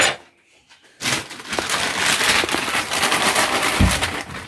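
A plastic bag of cookies crinkling as it is handled, for about three and a half seconds, with a soft thump near the end.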